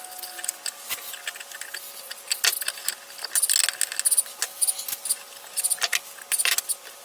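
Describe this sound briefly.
Metal-on-metal clinking and rattling: electrical cable, wire ends and pliers knocking against a thin aluminium sheet panel and steel octagonal electrical boxes, in many sharp, irregular clicks while the cable is fed into the boxes and the wires are worked with pliers.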